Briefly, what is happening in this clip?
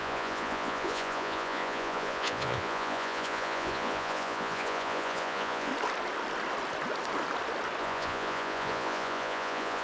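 Steady rush of flowing river water, with a few faint clicks and knocks.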